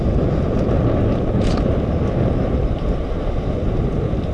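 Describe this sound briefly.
Wind rushing over the microphone of a camera on a moving bicycle: a steady low rumble with a few faint clicks.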